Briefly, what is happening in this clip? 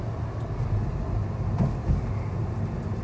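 Steady low rumble of a Lada Vesta Cross driving along a town street, engine and tyres heard from inside the cabin.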